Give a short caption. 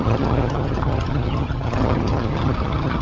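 Wind buffeting the microphone of a mountain bike rider's action camera during a fast trail descent, under tyre noise on dirt and gravel. Frequent short clicks and rattles from the bike run through it.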